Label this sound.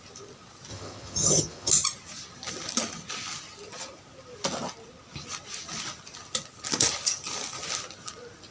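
scissors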